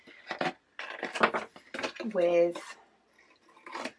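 Scissors snipping through the thin printed cardboard of a kit box: a run of crisp cuts in several short bursts.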